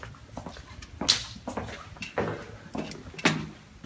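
Footsteps climbing concrete stairs: a string of irregular soft thuds and scuffs at walking pace, in a large empty concrete building.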